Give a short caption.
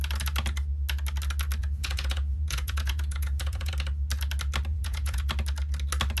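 Continuous fast typing on an Akko World Tour Tokyo mechanical keyboard fitted with Akko Orange switches: a dense, irregular run of key clacks.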